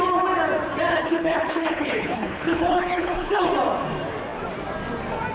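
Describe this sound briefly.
Several people talking and calling out over each other, over crowd noise.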